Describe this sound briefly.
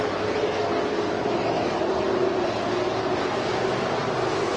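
Dirt-track classic race cars' engines running hard around the oval, a loud, steady drone with an engine note that wavers slightly as the cars go through the turns.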